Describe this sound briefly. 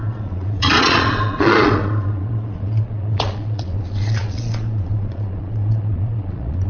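Hand tools handled on a steel plate and bench while marking out: a steel square and tape measure clinking and sliding on the steel, and chalk scraping lines across the plate, in several short bursts. A steady low hum runs underneath.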